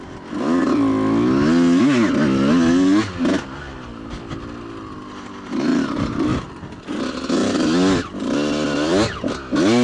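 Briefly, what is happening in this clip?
2003 Kawasaki KX125 single-cylinder two-stroke dirt bike engine revving up and down through the gears.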